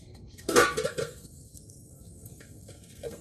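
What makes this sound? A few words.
metal pot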